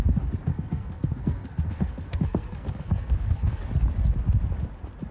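Hoofbeats of a black pony moving close by on the sand arena surface: a steady run of dull, thudding footfalls.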